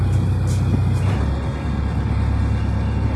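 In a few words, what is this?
boat engine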